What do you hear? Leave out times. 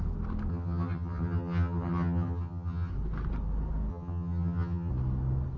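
Origami paper rustling and crinkling in the hands as it is folded and creased, with scattered small, sharp crackles over a low steady rumble.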